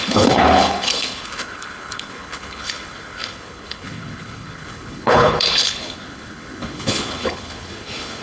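Paint cans and supplies being handled while unpacked from a cardboard box: a knock about half a second in and a pair of knocks just after five seconds, as of a can set down on the workbench, with light clicks and handling noise between.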